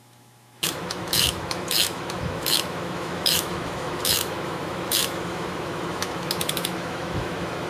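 Ratchet wrench clicking in repeated strokes as the bolts of a turbocharger's compressor housing are tightened, starting about half a second in, followed later by a quicker run of light clicks.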